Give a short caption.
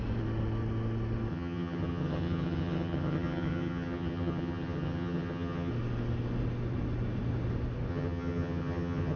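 Kawasaki ZX-10R sport bike's inline-four engine running at a steady cruise, its note held at a constant pitch, under a constant rush of wind noise.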